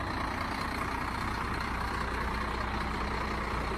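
Heavy truck engine running steadily.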